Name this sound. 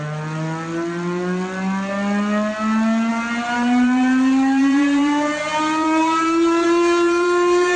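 air raid siren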